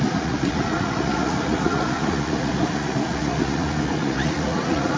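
Off-road vehicle engine running steadily at idle.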